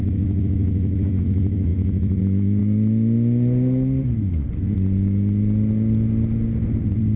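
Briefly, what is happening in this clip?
Suzuki GSX-R750 inline-four motorcycle engine under way.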